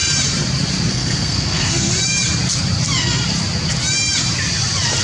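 Short, high-pitched animal calls, one about every two seconds, over a steady low rumble.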